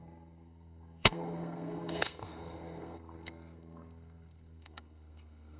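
A single shot from a Daystate Red Wolf high-power (FAC) pre-charged air rifle: one sharp crack about a second in, followed by a second, softer report about a second later. Then a few short metallic clicks as the side lever is worked to cycle the next slug.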